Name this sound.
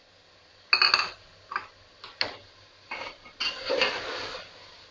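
pot stirring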